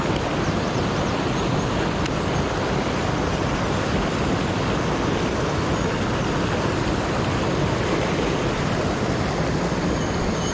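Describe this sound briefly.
Mountain headwater stream rushing over rocky cascades and small falls: a loud, steady rush of water.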